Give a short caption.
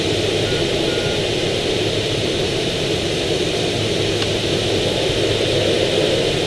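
Steady rush of airflow around an unpowered Swift rigid-wing hang glider in flight, a windy hiss that swells and eases slightly, with a few faint clicks.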